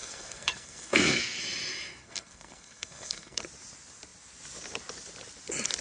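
Footsteps and rustling in dry leaf litter on the forest floor, with a louder crunching rustle about a second in and another near the end.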